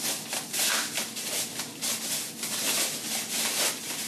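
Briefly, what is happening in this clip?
Merchandise being unpacked by hand: paper and plastic packaging rustling and crinkling, with irregular light clicks and knocks as items are handled.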